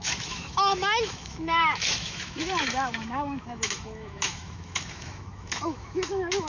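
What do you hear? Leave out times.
Sticks whacking dry tumbleweed and brush, a long irregular string of sharp cracks and snaps. Children's voices shout at intervals in between.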